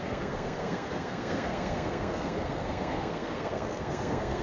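Sea surf breaking and washing over shore rocks, a steady rushing, with some wind on the microphone.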